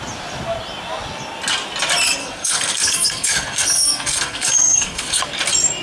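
Metal water jug being handled at a metal standpipe: a run of irregular metallic knocks and clinks for about four seconds, ending with a short ringing clink.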